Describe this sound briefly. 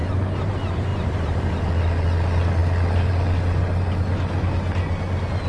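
Case International 1455 XL tractor's six-cylinder diesel engine pulling steadily under load while ploughing, with gulls calling now and then.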